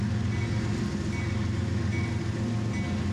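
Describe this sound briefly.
Diesel freight locomotives approach and pass with a steady engine drone.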